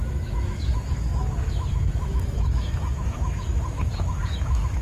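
Birds calling outdoors, with a steady run of short pips about four a second and scattered faint chirps, over a low rumble.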